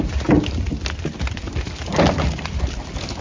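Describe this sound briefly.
Wooden sheep-pen gate and its metal latch clattering and knocking as the gate is worked and sheep push through.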